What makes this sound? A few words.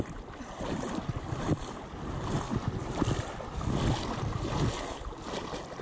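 water splashing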